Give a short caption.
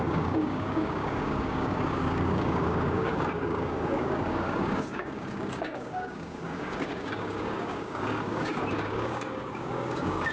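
Kubota M6040SU tractor's diesel engine running steadily under load as it pulls a disc harrow through dry soil.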